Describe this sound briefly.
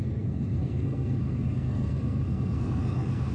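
Freight train passing close by: diesel locomotive engine and the heavy rumble and clatter of boxcar wheels on the rails.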